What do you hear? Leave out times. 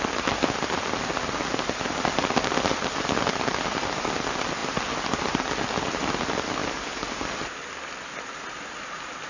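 Rain falling on an open umbrella's fabric canopy: a dense, steady hiss of many small drop ticks.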